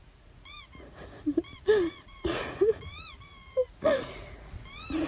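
A squeaky toy squeezed again and again, giving high rise-and-fall squeaks in quick bursts. One longer squeak falls away a little after three and a half seconds in. A woman's short playful vocal sounds come in between the squeaks.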